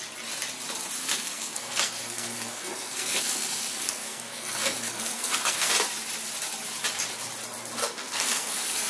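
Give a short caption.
Vacuum cleaner running on carpet, its motor humming steadily, as it sucks up scattered small hard debris. The bits click, crackle and rattle up through the nozzle and tube in a constant stream of sharp little impacts.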